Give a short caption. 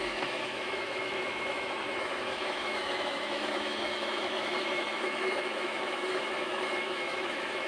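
Fellow Opus conical burr coffee grinder running, grinding beans at a fine setting: a steady, pretty quiet motor whir.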